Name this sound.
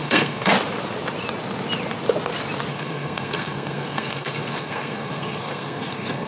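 bee package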